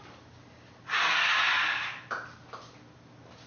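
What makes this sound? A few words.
breathing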